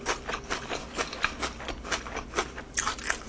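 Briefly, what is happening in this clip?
Close-miked eating of Chinese food.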